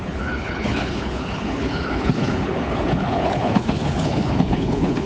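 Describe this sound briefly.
Nankai electric train passing through a station without stopping.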